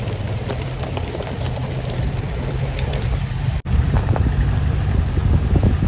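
Engines of a slow-moving off-road 4x4 convoy, led by a Maruti Gypsy, with a steady low rumble and tyres on a gravel track. The sound drops out for an instant a little past halfway, then comes back louder.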